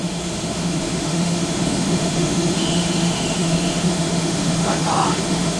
Whistle, steam and wheels, Toddington Station, Gloucestershire, UK - Steam Train
On the Gloucestershire and Warwickshire Railway at Toddington a steam train leaves. Voices, whistle, engine and bogies from close up. MixPre 3 with 2 x Beyer Lavaliers + Rode NTG3.